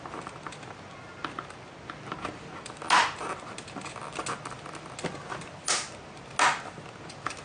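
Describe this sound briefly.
Plastic back cover of a Samsung Galaxy Tab 3 being pried off with a pry tool: sharp plastic clicks at irregular intervals, some in quick pairs, as the retaining clips snap free.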